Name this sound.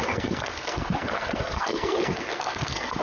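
kayak paddle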